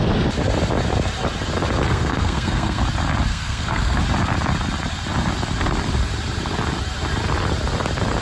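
Wind buffeting the microphone on a moving passenger ferry, over the steady noise of its engine and the wake churning alongside the hull.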